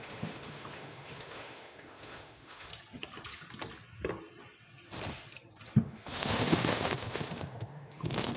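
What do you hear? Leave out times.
Kitchen tap running while vegetables are washed under it.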